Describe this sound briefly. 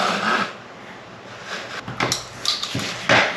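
Vinyl plank being scored with a utility razor knife: a run of scraping strokes, broken by a few sharp knocks or snaps.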